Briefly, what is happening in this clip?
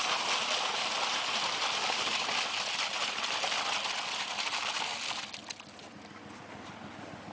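A tub of water and live roach tipped into a pond.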